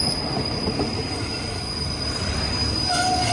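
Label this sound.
passenger train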